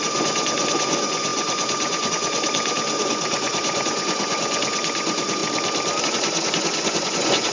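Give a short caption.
Baby Lock Flare embroidery machine stitching out a design at speed.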